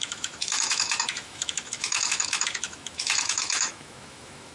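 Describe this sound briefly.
Computer keyboard typing.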